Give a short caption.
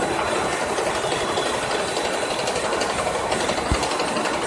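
Corn-puff snack production line machinery running: a steady mechanical noise with a faint regular rattle and a thin, steady high whine.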